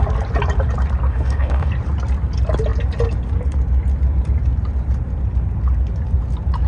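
Dark used engine oil pouring in a stream through a plastic funnel into a plastic jug, with small trickles and drips, over a steady low hum.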